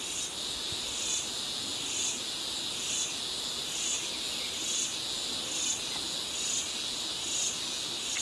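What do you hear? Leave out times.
Insects calling: a steady high buzz.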